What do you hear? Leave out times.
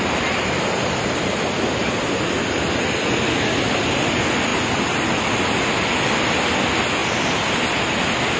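Dudhsagar Falls in full flow: a loud, steady rush of falling water with no breaks.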